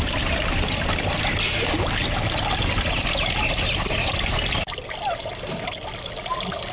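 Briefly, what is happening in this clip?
Water pouring steadily from the PVC outlet pipes of a pond filter and splashing into a small koi pond.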